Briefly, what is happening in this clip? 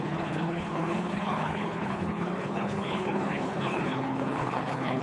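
Several hot rod race cars' engines running hard in a pack, a continuous loud drone that rises and falls in pitch as the drivers accelerate and lift through the bends.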